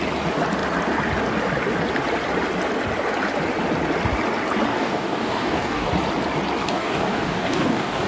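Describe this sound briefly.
Shallow stream of water trickling and gurgling steadily over rocks and pebbles, with a few sharp clicks scattered through.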